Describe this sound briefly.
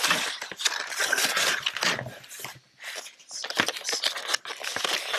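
Cardboard box and plastic bag being handled and opened: irregular bursts of rustling, crinkling and tearing, with a few short pauses.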